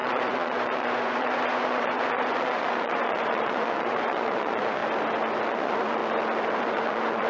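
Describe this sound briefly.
Electric RC model airplane's motor and propeller, heard from a camera just behind the propeller.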